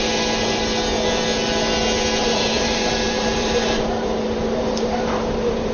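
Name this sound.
surgical burr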